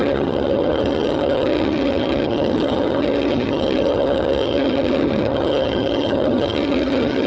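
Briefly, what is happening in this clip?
Large-scale model train of an Aster Union Pacific Challenger and boxcars rolling along the track, heard from a camera riding on the train.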